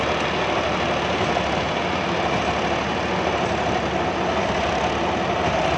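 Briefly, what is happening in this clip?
John Deere 5075E 4x4 tractor's three-cylinder diesel engine running under load, driving a rotary tiller through the soil.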